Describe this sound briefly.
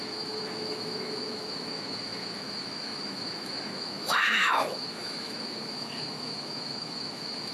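Crickets trilling steadily in one continuous high-pitched tone.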